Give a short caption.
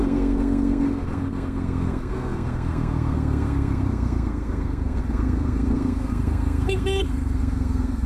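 Bajaj Pulsar NS200's single-cylinder engine heard from the rider's seat while riding hard, its note climbing and dropping several times as the revs change.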